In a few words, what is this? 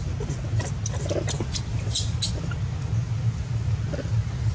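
baby monkey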